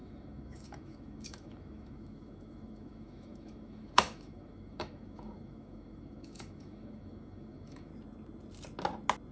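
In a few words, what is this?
knife chopping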